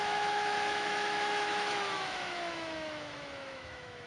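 A 12-inch, 12 V 120 W electric radiator cooling fan running with a steady whine over a rush of air. About two seconds in it is switched off, and its whine falls steadily in pitch as it spins down.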